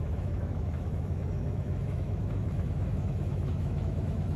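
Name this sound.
bus engine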